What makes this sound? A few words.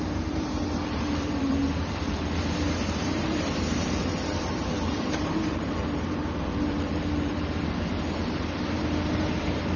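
excavator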